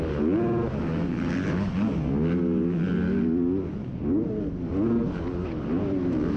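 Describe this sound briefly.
Motocross dirt bike engine under race throttle, its pitch climbing and falling over and over as the rider accelerates, shifts and backs off.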